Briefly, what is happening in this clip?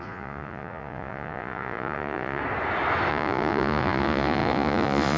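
Boeing 737 MAX 8 airliner on final approach passing low overhead.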